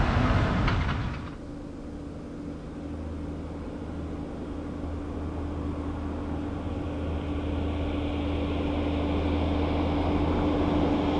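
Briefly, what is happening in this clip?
Loaded Kenworth dump trucks with pup trailers pulling away, diesel engines running loud with the engine pitch rising as they accelerate.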